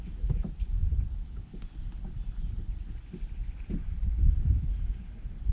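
Low, steady rumble of wind and water around an open fishing boat, with scattered light clicks and taps from handling the rod and a freshly caught crappie.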